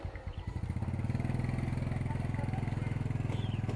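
A small motorcycle's engine running as the bike pulls away and rides past close by: a steady, low, pulsing engine note that grows louder over the first second and then holds.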